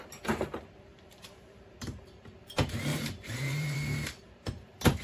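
Cordless impact driver with an Allen bit run in two bursts, the first about three seconds in and the second about five seconds in, undoing the cylinder screws of a Jonsered 2165 chainsaw. A few light knocks of the tool being set on the screws come before.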